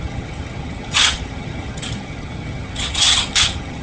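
Plastic layers of a 3x3 speedcube being turned, heard as short soft clicks against near silence: one turn about a second in, then a quick run of three turns near the end.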